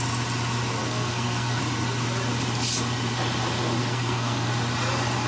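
Steady low mechanical hum, with one brief click about halfway through.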